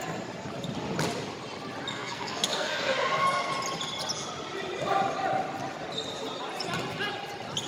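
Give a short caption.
Basketball bouncing on a hardwood gym court during play, sharp knocks every so often, with players and onlookers calling out in the large hall.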